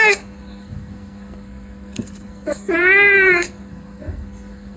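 Domestic cat meowing twice: the loud end of one meow just at the start, then a second drawn-out meow about three seconds in, each rising then falling in pitch.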